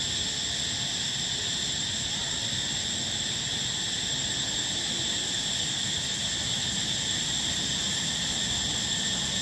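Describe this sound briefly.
Steady, high-pitched drone of an insect chorus.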